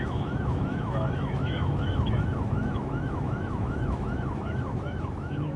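Emergency-vehicle siren in a fast yelp, its pitch sweeping up and down about three times a second, over steady heavy road-traffic rumble; it all fades out at the very end.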